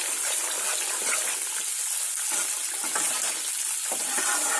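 Spice paste sizzling steadily in hot oil in a metal kadai as it is fried down, stirred with a slotted metal spatula that makes short scraping sounds against the pan now and then.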